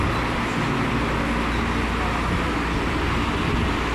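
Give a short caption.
Large barn ventilation fan running: a steady low hum under an even rushing of air.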